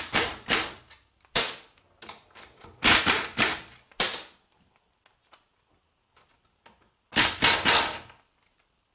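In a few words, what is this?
impact wrench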